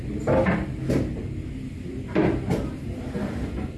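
A few short, light knocks and clatters of porcelain teacups being handled and turned over, the loudest about two and a half seconds in.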